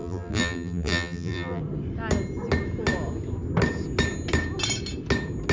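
Blacksmith's hammer striking a steel bar on an anvil: about a dozen ringing blows at an uneven pace of roughly two a second.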